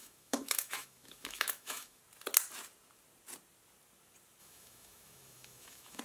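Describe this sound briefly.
Thick butter slime made with Model Magic and Daiso clay being squished, folded and stretched by hand, giving irregular sharp clicks and pops.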